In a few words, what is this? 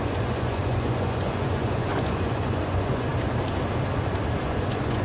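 ambience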